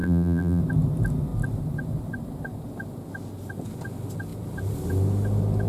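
Turn-signal indicator ticking steadily in the cabin of a Daihatsu Move kei car, about three ticks a second. Underneath are its three-cylinder engine and road noise, with a deeper steady engine hum coming in about five seconds in.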